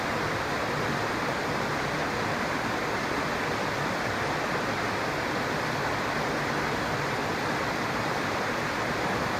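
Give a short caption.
Steady rushing of a flowing stream, an even noise that holds unchanged throughout.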